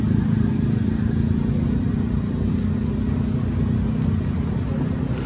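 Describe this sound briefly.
Steady low background rumble with a thin, constant high whine over it.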